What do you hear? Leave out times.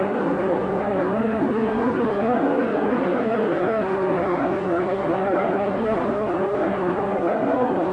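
Several race cars' engines running at speed around a short oval track, starting abruptly a moment in: a loud, continuous din of overlapping engine notes that shift in pitch as the cars pass.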